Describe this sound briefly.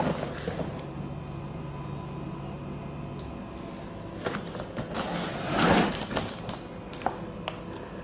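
Cardboard box being turned and shifted in the hands.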